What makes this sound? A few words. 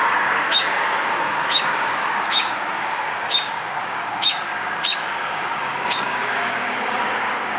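robin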